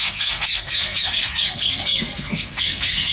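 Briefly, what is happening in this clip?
A flock of rose-ringed (Indian ringneck) parakeets screeching: rapid, repeated shrill calls that run on without a break.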